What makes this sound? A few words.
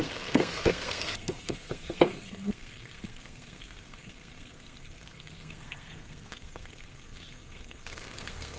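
deep frying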